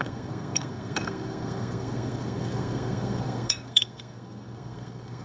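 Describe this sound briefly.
Light clicks and clinks on a ceramic plate, about a dozen at irregular intervals, as small pieces of dried fruit are set down one by one among the decorations.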